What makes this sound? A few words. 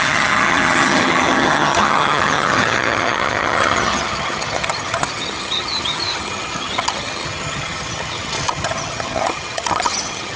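vehicle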